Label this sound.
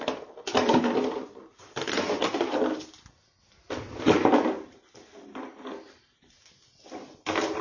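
plastic bottle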